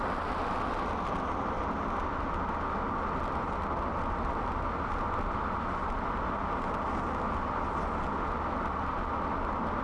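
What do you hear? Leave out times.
Steady road noise of a car cruising on a highway: tyre roar and engine hum.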